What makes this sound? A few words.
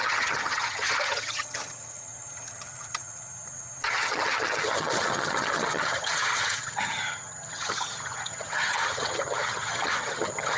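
water splashing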